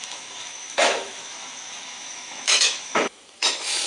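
Metal utensils knocking and scraping on cookware: a sharp knock about a second in, then a few quick clatters near the end, such as a spoon scraping cooked oats out of a steel saucepan.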